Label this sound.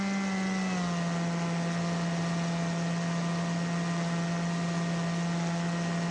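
paramotor engine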